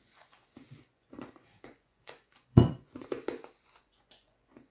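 Chewing a dry salted rusk: a run of short, irregular crunches, with one sharper, louder crack a little under three seconds in.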